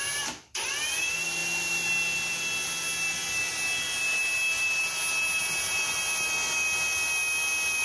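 Cordless drill with a small bit boring a pilot hole in sheet-metal bodywork. After a brief squeeze of the trigger, the motor spins up with a rising whine about half a second in and then runs steadily while the bit cuts.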